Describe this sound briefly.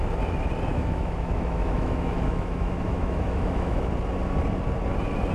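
Motorcycle under way at road speed: heavy wind rush over the camera microphone, with the Yamaha Tracer 9 GT's three-cylinder engine running steadily underneath. A high wavering whine fades in and out several times.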